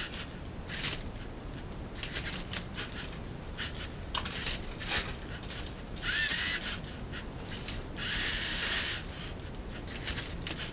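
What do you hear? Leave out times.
LEGO Mindstorms Rubik's-cube-solving robot at work.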